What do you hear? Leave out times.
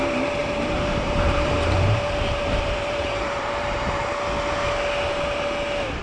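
Enduro motorcycle engine running.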